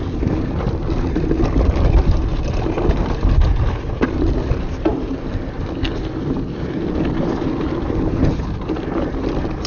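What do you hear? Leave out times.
Orbea Alma mountain bike ridden over a rocky trail: its tyres crunch over rock and gravel and the bike rattles, with sharp knocks from rock strikes several times. Wind rumbles on the microphone underneath.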